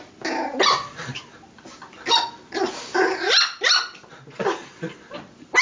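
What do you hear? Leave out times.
Small puppy barking at its own reflection in a mirror.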